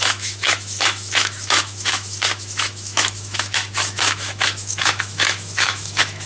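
Hand-twisted pepper grinder grinding black pepper: a steady run of short crisp grinding clicks, about three a second.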